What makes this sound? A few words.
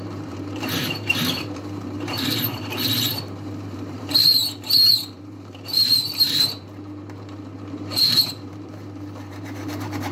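file and drill press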